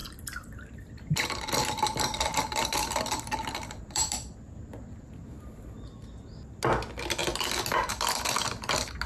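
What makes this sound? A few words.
water pouring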